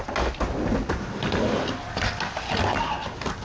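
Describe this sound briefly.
Skateboard riding a mini ramp: the wheels roll back and forth under many sharp clacks and thuds from the board and trucks hitting the ramp's coping and deck.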